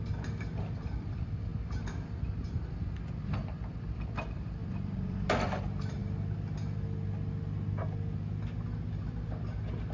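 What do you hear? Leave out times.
Forestry forwarder's diesel engine running steadily as its hydraulic crane swings and grips logs.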